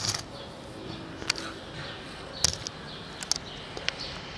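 A cat shifting and rolling on rough concrete right beside the microphone: scattered short clicks and scratches, irregularly spaced, over a steady outdoor background noise.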